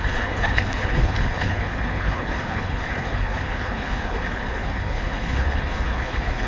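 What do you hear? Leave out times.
Steady low rumble of rubbing and knocking from a chest-harness-mounted action camera jostled by a walking dog. Scattered clicks.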